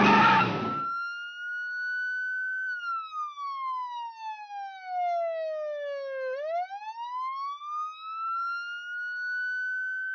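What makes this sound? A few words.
siren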